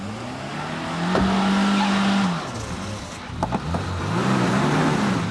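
Suzuki Samurai's four-cylinder engine revving hard off-road. It climbs to a held high pitch about a second in and drops away, there are a couple of sharp knocks just past the middle, then it revs up again.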